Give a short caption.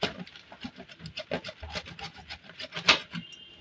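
Mozzarella cheese being grated on a metal box grater: a long run of quick light rasping strokes.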